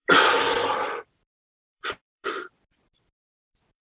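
A man breathing hard from the exertion of a kettlebell workout. One long, heavy breath comes about a quarter second in and lasts about a second, then two short, quick breaths follow about two seconds in.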